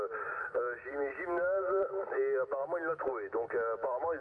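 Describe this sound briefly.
A station's voice received on a Yaesu FT-450 transceiver in lower sideband on CB channel 27, talking without pause through the radio's speaker with a narrow, band-limited sound.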